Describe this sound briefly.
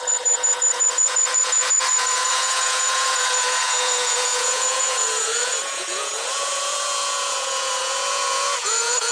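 Caterpillar D6R2 bulldozer working, pushing soil: a steady mechanical whine that wavers in pitch, over engine and track noise.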